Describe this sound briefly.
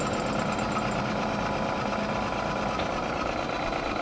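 Milling machine face-milling the cast-iron flange of a turbocharger exhaust housing: the spindle runs with a steady whine while the cutter grinds across the metal, skimming a warped flange flat.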